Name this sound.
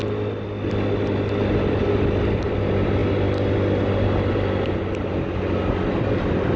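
scooter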